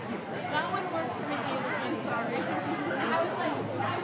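Background chatter of several people talking at once, with no clear words.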